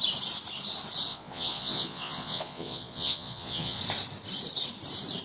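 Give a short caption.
Small birds chirping, a dense run of quick, high, overlapping chirps that goes on without a break.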